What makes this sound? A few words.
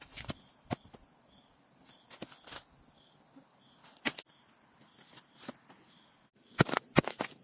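insects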